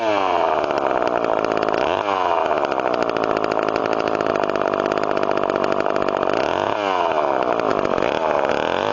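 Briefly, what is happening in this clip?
Rebuilt Poulan 306 two-stroke chainsaw engine starting: a few brief bursts.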